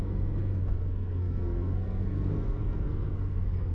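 Zastava Yugo's four-cylinder engine running steadily, heard from inside the cabin as the car drives along a rough dirt track.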